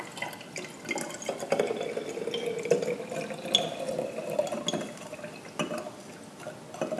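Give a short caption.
Sugar solution poured from a glass beaker down a rod into a glass conical flask: a thin trickle whose pitch rises a little as the flask fills.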